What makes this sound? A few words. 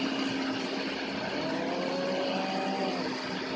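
combine harvester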